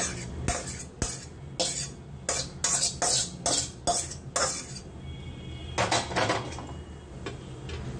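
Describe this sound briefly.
Metal spatula scraping and clanking against a steel wok and a steel cooking pot as cooked curry is scraped out and stirred.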